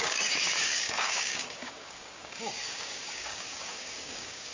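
A mountain bike passing close by on a dirt trail: the tyres make a loud hiss over the dirt for about a second and a half, which then falls away.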